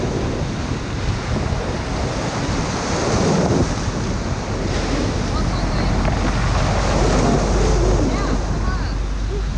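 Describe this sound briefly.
Breaking waves and rushing surf close around the microphone.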